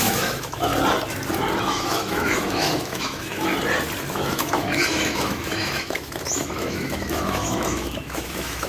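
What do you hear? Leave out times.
A group of piglets eating soaked bran mash at a trough, a steady, busy mix of wet eating noises and pig grunts.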